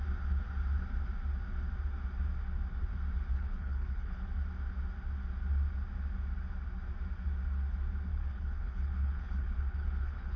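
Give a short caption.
Steady wind rumble from the airflow over an action camera's microphone in paraglider flight.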